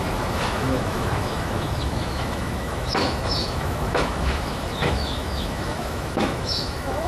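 Four sharp knocks about a second apart, the last one loudest, over a soft outdoor background, with small birds chirping briefly between them.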